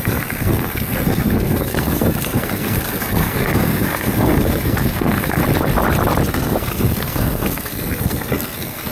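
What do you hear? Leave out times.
Mountain bike being ridden along a dirt trail: wind buffeting the microphone over the uneven rumble of tyres on the ground, swelling and easing as the ride goes on.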